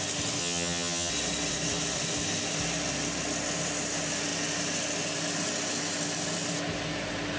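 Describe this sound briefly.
Bench-mounted vertical belt sander running with a steady motor hum while a wooden ukulele neck block is swung against the belt in a jig to sand a radius.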